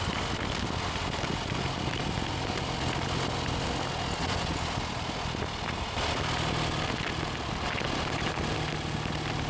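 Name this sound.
motorcycle engine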